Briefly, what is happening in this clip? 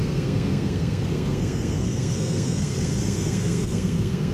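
Steady in-cabin noise of a McDonnell Douglas MD-88 airliner in flight: a low, even rumble of airflow and the drone of its tail-mounted Pratt & Whitney JT8D turbofans, with a faint hiss above it.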